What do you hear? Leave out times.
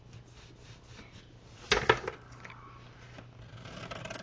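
Hands working paper and small craft tools.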